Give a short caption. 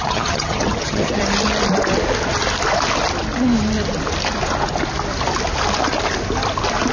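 Sea water lapping and splashing in short irregular washes, with faint voices now and then.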